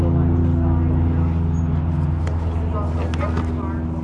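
A steady low mechanical hum with a clear, unchanging pitch, like an idling engine or motor, with brief faint voices over it.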